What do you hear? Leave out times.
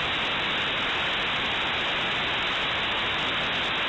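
Loud, steady static hiss from the recording itself, even and unbroken, with no distinct sound standing out above it.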